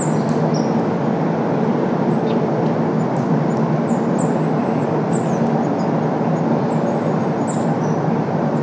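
Steady rumble of city traffic, its deepest low end filtered out. Many short, high bird chirps are scattered over it.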